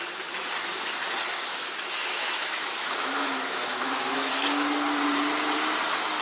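Steady hiss of water, then from about three seconds in the engine of a Yamaha Wave Venture 700 jet ski comes in as a steady drone that rises slightly in pitch as the craft speeds up.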